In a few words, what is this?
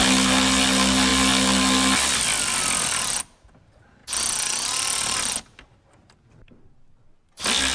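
cordless ratchet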